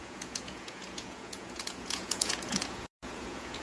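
Foil booster-pack wrapper crinkling and being torn open by hand: faint, scattered crackles and small clicks. The sound drops out to silence for a moment about three seconds in.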